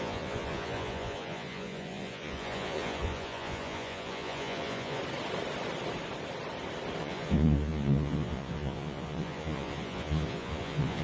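Heavy rain pouring steadily in a thunderstorm. About seven seconds in, a loud burst of thunder starts and rolls on for several seconds.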